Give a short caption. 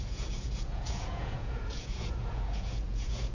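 A stick of charcoal scratching across drawing paper in a quick run of short, irregular strokes, over a low steady hum.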